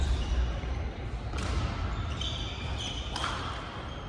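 Badminton rally: two sharp racket hits on the shuttlecock about two seconds apart, with shoes squeaking on the wooden court floor over the low hum of a large sports hall.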